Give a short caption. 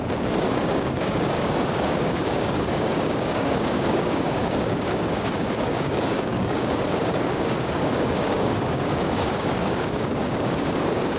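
Strong wind buffeting the microphone, a steady loud rumbling noise, with sea surf breaking underneath.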